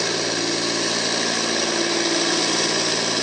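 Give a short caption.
John Deere farm tractor's engine pulling a weight-transfer sled under full load, with a steady engine note that sags lower in pitch as the pull goes on, over a constant high hiss.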